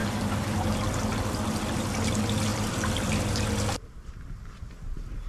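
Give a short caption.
Water trickling and pouring in a steady stream, with a low steady hum underneath.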